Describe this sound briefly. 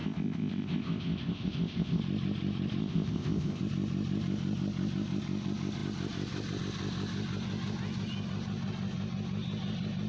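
Kawasaki Z800's inline four-cylinder engine idling steadily through an aftermarket Two Brothers Racing slip-on muffler. Later on come three quick throttle blips, each revving up sharply and falling straight back to idle.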